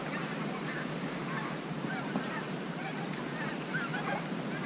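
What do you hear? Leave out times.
A distant flock of wild geese honking, many short faint calls overlapping one another.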